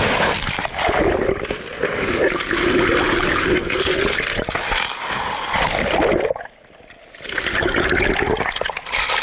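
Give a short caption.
Small waves breaking on a pebble beach and washing over a camera at the water's edge.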